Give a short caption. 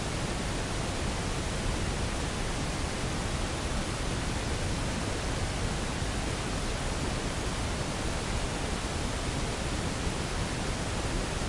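Steady, loud static hiss spread evenly from low to high pitch, unchanging and with no speech: noise on the recording's audio track.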